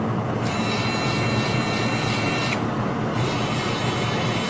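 Xiaomi Mijia electric precision screwdriver running free in gear 2, its small motor and all-metal gearbox giving a high, thin whine. It runs in two stretches of about two seconds each with a short pause between, and is not very loud.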